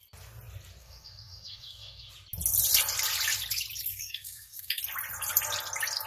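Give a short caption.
Kitchen tap water running into a sink in several spells.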